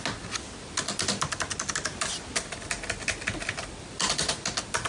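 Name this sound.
computer keyboard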